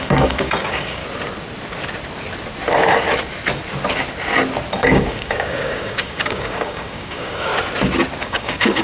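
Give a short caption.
A rubber V-belt being worked by hand onto a drill press's stepped pulleys: faint rubbing and scraping with scattered light clicks and knocks.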